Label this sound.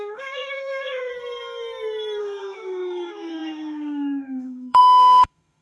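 voice, bleep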